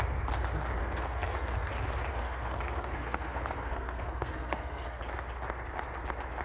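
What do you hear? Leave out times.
A small group of people applauding, with many sharp individual claps standing out, over a low steady hum.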